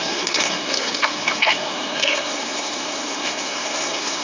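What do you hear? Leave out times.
Masonry work on a brick floor: trowels scraping cement over bricks and into the joints, with scattered irregular taps and knocks of tools and bricks.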